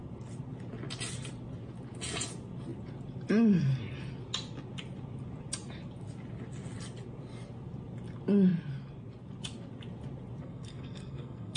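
Close-miked eating: a person chewing corn on the cob, with many sharp mouth clicks and smacks, and a short hummed 'mmm' falling in pitch about three and a half seconds in and again about eight and a half seconds in.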